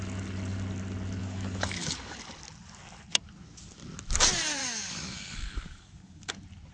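Electric trolling motor humming steadily, then switched off about two seconds in. About four seconds in a cast is made: a sharp whoosh and then a whir from the fishing reel that falls in pitch over about a second as the spool spins down. Single clicks come before and after the cast.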